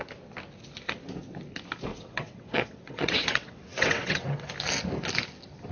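Eating from a plastic-sleeved freeze pop: faint crinkling of the plastic sleeve and small crunching and sucking sounds, as irregular little clicks that come thicker about halfway through.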